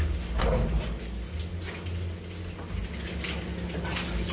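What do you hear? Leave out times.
Scattered knocks and clicks of things being handled in a kitchen.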